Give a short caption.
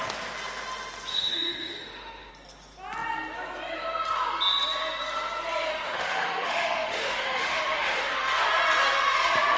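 Handball game sounds echoing in a sports hall: the ball bouncing and slapping on the wooden floor, with players' and spectators' voices.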